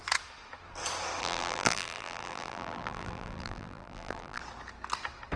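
Scattered sharp cracks and knocks of indoor airsoft play, the loudest about a second and one and a half seconds in, over a rustling hiss from the wearer's gear as he moves.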